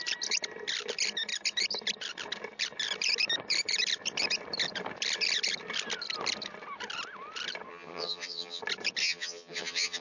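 Dried corn kernels and paper being handled on a glass tabletop: dense, rapid, irregular clicking and rustling, with a few faint squeaky pitch glides in the middle.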